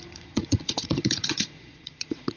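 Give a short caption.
Typing on a computer keyboard: irregular keystrokes.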